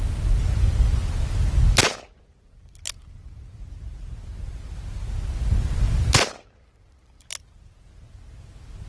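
Two gunshots from a Cimarron 1858 New Army conversion revolver in .45 Long Colt, about four seconds apart, each followed about a second later by a faint click. Wind rumbles on the microphone between the shots.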